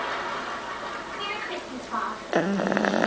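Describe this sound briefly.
Boston terrier snoring in its sleep.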